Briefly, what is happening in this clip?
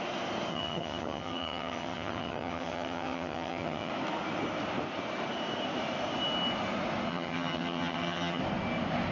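Diesel shunting locomotive's engine running, a steady drone mixed with the general machinery noise of a container port.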